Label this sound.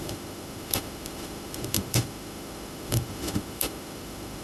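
lock pick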